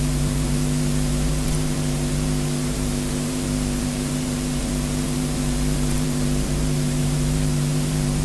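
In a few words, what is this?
mains hum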